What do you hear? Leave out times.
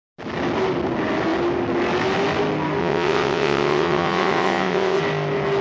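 Car engine held at high revs during a drag-strip burnout, spinning the rear tyres to heat them, with a steady, slightly wavering note over tyre noise.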